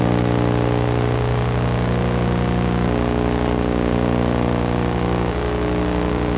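Steady electrical hum with hiss, a transfer's noise floor rather than any sound from the scene; it drops slightly and the hiss thins near the end.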